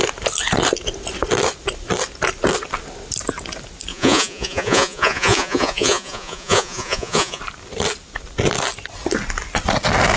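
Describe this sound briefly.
Close-up chewing of refrozen shaved ice coated in matcha powder.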